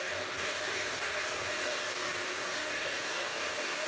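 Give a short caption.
A steady mechanical hum with a constant mid-pitched tone over even noise, unchanging throughout.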